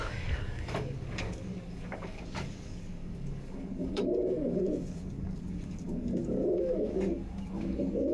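Domestic pigeons cooing: three low coos about two seconds apart, starting a little under halfway through.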